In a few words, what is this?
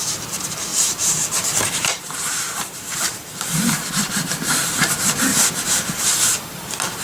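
bone folder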